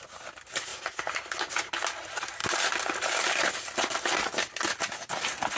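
Paper accessory bag from a toy package being opened and handled: crinkling and rustling paper with many irregular crackles.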